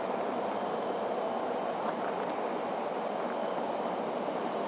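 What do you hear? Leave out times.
Continuous high-pitched trilling of crickets, with a few faint taps and scrapes from a spatula stirring thick halwa in a steel pan.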